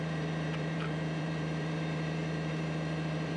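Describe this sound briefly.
Tractor engine running at a steady speed, powering a rear-mounted log winch.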